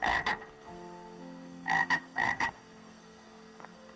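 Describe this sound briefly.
A frog croaking.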